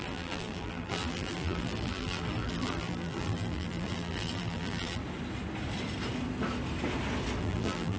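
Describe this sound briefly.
Empty timber stake wagons rolling past close by, their wheels clattering over the rail joints.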